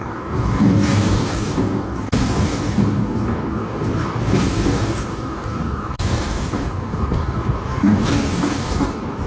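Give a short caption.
Automatic spout-pouch filling and sealing machine running.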